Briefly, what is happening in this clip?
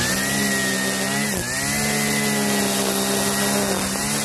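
45 cc brush cutter with a nylon line head cutting grass.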